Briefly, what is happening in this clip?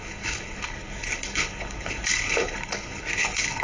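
Skin being scraped off an elephant foot yam with a small metal hand scraper: irregular short scraping strokes, a few of them louder.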